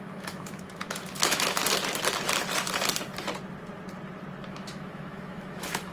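Plastic snack bag of pretzels crinkling and rustling as a hand rummages in it, a dense crackle loudest for about two seconds, followed near the end by a single sharp crunch as a pretzel is bitten.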